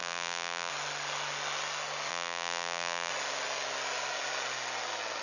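Altered farm stock pulling tractor's diesel engine running wide open under load as it drags a weight-transfer sled, holding a steady pitch. About five seconds in the engine note drops and dies away as the pull ends.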